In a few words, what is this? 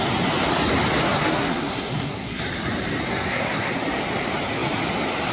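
ocean waves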